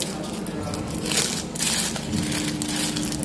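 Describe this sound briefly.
Rustling and scraping of a small lens box being handled as its hinged lid is opened and the 90D double aspheric lens is taken out, in a string of short scuffs.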